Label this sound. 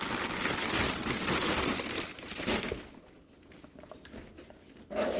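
plastic bag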